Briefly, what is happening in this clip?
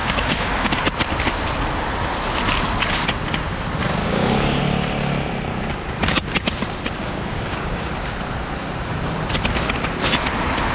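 Wind rushing over the microphone with a small motorbike's engine and road noise while riding.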